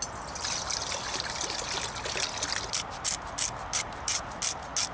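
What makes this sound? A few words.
pouring water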